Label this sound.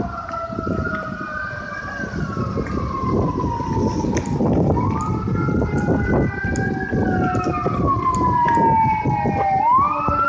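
siren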